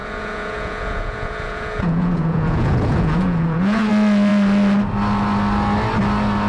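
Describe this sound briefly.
Fiat Grande Punto race car's engine running hard on track, its note held steady for long stretches and slowly climbing as it accelerates.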